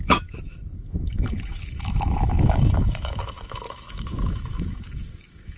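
A drink poured into a cup: a sharp clink just after the start, then a pouring stream whose pitch rises slightly as the cup fills, fading out after about four seconds.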